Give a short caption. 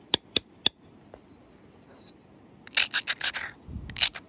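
An antler tool working the edge of a large flint preform.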